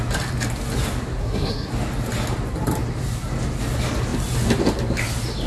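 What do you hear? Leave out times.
Caged lovebirds, a Fischer's lovebird and a pale blue mutation, chattering and fluttering their wings.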